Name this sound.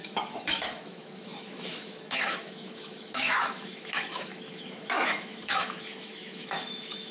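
spatula stirring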